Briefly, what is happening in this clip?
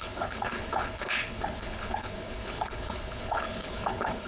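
Guinea pigs crunching lettuce: many small crisp bites and snaps at an uneven pace.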